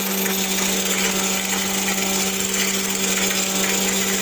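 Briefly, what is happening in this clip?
Electric mixer beating mango, cream and sugar in a bowl.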